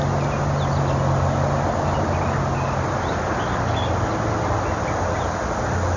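Outdoor ambience: a steady low hum with faint, scattered bird chirps over it.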